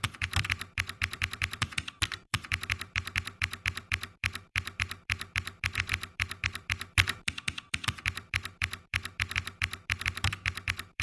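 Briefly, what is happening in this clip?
Rapid typing on a computer keyboard, a fast, steady run of keystrokes.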